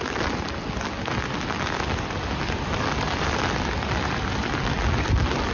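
Steady rain falling on wet stone paving, an even hiss of drops, with a brief low thump near the end.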